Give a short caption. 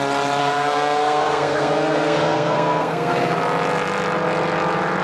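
Several historic single-seater racing cars driving past one after another, their engines overlapping. Each engine climbs in pitch and drops back repeatedly as the car accelerates and shifts up through the gears.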